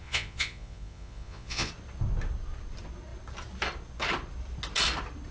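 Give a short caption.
Scattered metallic clicks, rattles and knocks of a bicycle being handled and lifted around a repair stand.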